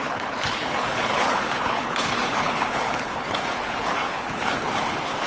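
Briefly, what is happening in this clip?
Ice hockey skates carving and scraping on the ice in quick tight turns, with a few sharp clacks.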